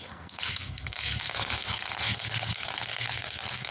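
Ground fountain firework spraying sparks: a steady hiss with rapid crackling pops, getting louder about a second in.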